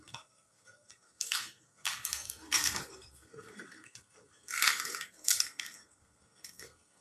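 Banana leaves crinkling and rustling as they are folded by hand into a packet, in several short bursts.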